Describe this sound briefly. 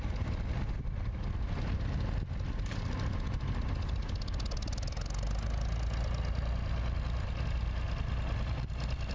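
Vintage tractor engine running steadily under load while pulling a mounted plough through stubble.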